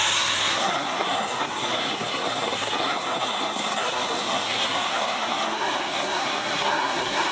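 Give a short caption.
Watercraft engine running steadily under rushing wind on the microphone and water noise.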